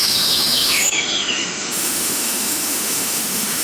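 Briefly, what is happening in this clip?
Outdoor nature ambience: insects buzzing and trilling, with scattered short bird chirps over a steady hiss.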